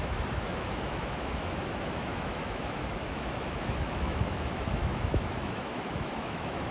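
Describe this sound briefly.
Steady rushing of the Potomac River's whitewater rapids, with wind buffeting the microphone in low rumbles now and then.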